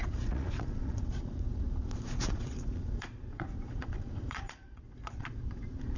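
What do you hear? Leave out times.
Scattered clicks, taps and handling noise as an extended battery is fitted to the underside of a Dell Latitude E6420 XFR rugged laptop.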